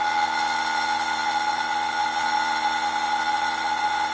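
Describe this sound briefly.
Bosch UniversalHammer 18V cordless SDS-plus rotary hammer in drill-and-hammer mode boring into concrete: a few short bursts as the bit starts the hole.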